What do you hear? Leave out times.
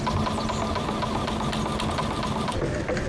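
Photo printer printing a page: its mechanism runs with a fast, rhythmic whirring.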